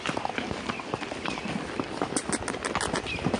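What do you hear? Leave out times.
Hooves of a ridden horse on a stony dirt trail: an irregular run of clicks and knocks as the hooves strike stones and ground.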